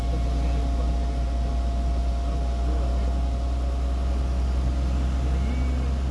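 Steady low rumble of a vehicle driving along a road, with a faint constant whine above it.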